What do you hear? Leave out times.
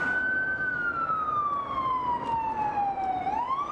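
An emergency vehicle's siren wailing.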